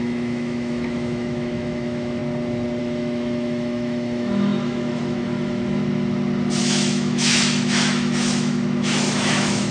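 Web-handling test stand running with a steady machine hum as the nonwoven web feeds through the nip rollers. From about six and a half seconds in, a run of five or six short, loud hissing bursts breaks over the hum.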